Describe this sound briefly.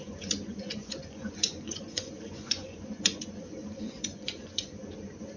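Mukbang eating sounds.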